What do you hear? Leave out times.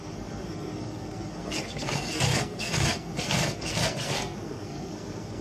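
Juki industrial sewing machine humming steadily.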